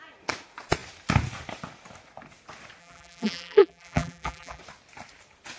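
Two heavy, deep thuds of coconuts dropping onto dry ground, one about one and a half seconds in and another about three seconds later. Between them come scattered crackles and clicks of steps on dry leaves, and a short vocal cry.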